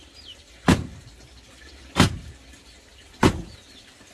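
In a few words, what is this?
footsteps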